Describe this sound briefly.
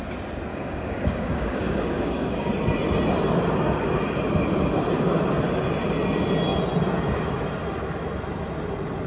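Alstom Citadis 305 tram passing on the track.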